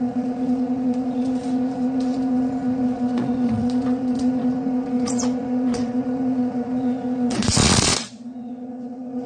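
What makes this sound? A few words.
MIG welder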